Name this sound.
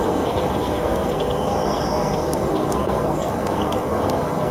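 birds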